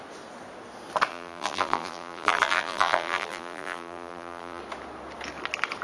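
Footsteps crunching over rubble and broken debris, coming in irregular clusters of gritty crunches, busiest from about a second in to three seconds and again near the end.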